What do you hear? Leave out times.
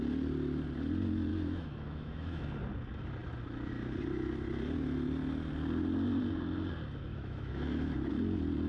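Off-road vehicle engine running hard as it is ridden.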